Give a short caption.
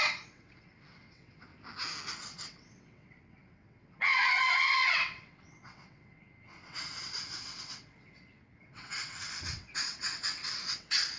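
A tame Javan coucal giving short, harsh, rasping calls in separate bursts: three loud ones, with quieter calls and a quick run of short sounds between them.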